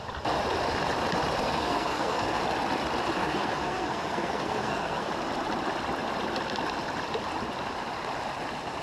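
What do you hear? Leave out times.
Rocky mountain stream rushing over stones.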